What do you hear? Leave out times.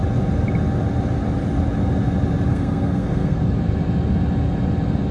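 A vehicle engine idles steadily, heard from inside the vehicle as a low rumble with a steady hum.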